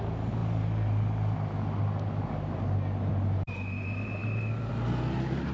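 Steady low engine hum of motor vehicles. A little over halfway through, the sound drops out for an instant, and a high steady tone follows for about a second.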